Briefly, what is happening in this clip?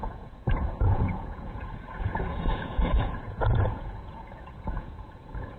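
Underwater scuba sound: regulator exhaust bubbles gurgling in short, irregular rushes, with a few dull knocks.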